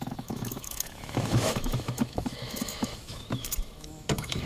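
Irregular light knocks and taps in a small boat as a freshly caught perch and the spinning tackle are handled.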